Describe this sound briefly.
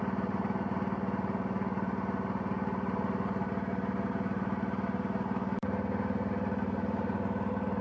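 Small wooden boat's engine running steadily at an even speed, a continuous low drone that holds its pitch throughout.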